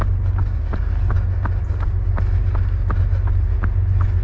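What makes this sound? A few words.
footsteps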